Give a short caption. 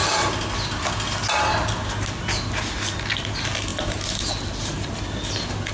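Baby monkey tearing and biting into a green lotus seed pod: quiet, scattered tearing and crunching crackles.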